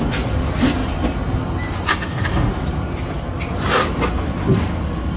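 Scattered clicks and knocks of a screwdriver and screws being worked into a ceiling fan's blade brackets during hand assembly, the sharpest knock about four seconds in, over a steady workshop hum.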